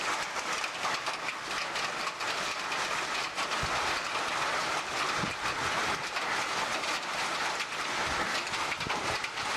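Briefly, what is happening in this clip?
Heavy hail and rain coming down hard, a dense steady hiss peppered with many sharp hailstone strikes.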